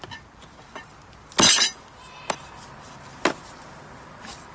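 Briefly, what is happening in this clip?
Kitchen utensils and dishes knocking and clinking during food preparation: about a dozen separate sharp knocks at irregular intervals, four or five of them much louder than the rest.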